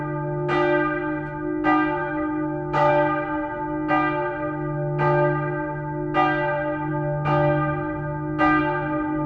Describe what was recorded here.
La Bouille bell recorded just before eight o'clock. It's a beautiful bell for a small village.